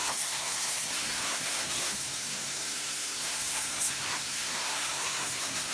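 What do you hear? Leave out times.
Pressure washer jet spraying water onto a motorcycle.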